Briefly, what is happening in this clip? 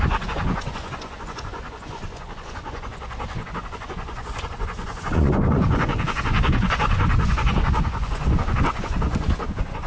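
Dog panting, fast and close by, with stretches of low rumble now and then.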